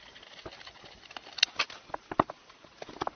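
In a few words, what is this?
hand tool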